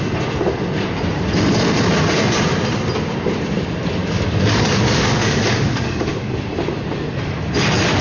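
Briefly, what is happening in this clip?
Double-stack container well cars of a freight train rolling past, their wheels rumbling and clacking on the rails.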